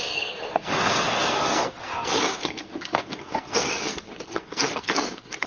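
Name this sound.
slurping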